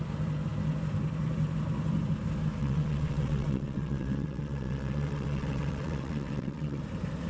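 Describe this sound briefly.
Mildly built Chevrolet 283 small-block V8 idling steadily.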